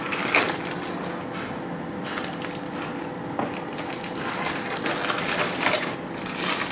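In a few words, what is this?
plastic bag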